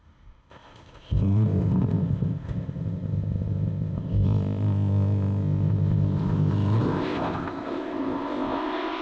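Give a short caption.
Porsche 718 Cayman GTS 4.0's naturally aspirated 4.0-litre flat-six.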